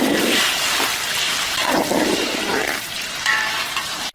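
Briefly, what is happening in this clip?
Beaten egg sizzling on rice in a large hot wok, a steady frying hiss.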